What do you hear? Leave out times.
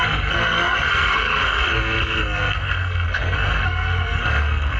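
Yamaha YXZ1000R side-by-side's three-cylinder engine running under way, heard from inside the cab.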